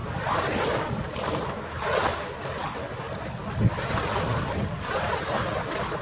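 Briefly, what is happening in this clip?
Wind buffeting the microphone in gusts, over water lapping and splashing.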